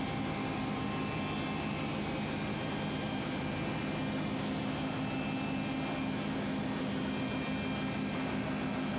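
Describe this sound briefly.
Rail grinding machine working along the track, its grinding units running against the rail: a loud, steady machine noise with a strong low hum.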